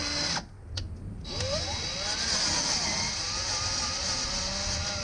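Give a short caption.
Cordless drill driving a 1/4-20 combination drill-tap bit into the steel Jeep frame.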